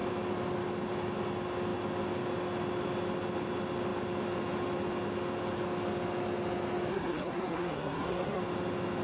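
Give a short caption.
FlightStar ultralight's engine and propeller running steadily in cruising flight, an even drone with a constant pitch over a hiss of rushing air.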